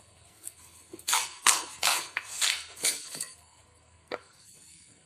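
Raw green papaya being cut against a bonti blade: a quick run of six or seven crisp slicing strokes about half a second in, then a couple of single strokes later.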